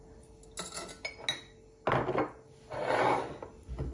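Dishes and cookware being moved on a kitchen counter: a few light clinks about a second in, then a sudden clatter and a longer scrape.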